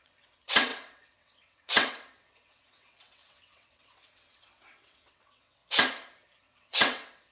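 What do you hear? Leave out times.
Snow Wolf airsoft Barrett .50 cal electric rifle firing single shots on semi-auto.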